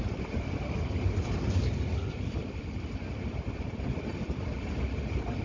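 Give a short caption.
Steady rumble of a passenger train's wheels on the rails, heard on board as it runs over a long steel rail bridge, with a thin steady high whine over it.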